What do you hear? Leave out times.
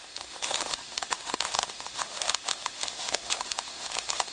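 Folded origami paper units of a sonobe cube rustling and crinkling under the fingers as flaps are tucked into pockets, with many small irregular clicks and taps.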